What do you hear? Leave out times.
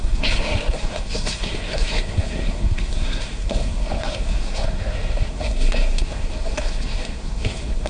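A utensil stirring a thick paste of baking soda, cornstarch and white vinegar in a plastic beaker, making light, irregular clicks against the sides.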